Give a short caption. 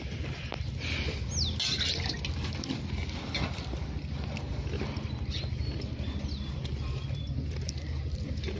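A goat being milked by hand: short squirts of milk hitting a steel pot now and then, with goats bleating briefly here and there.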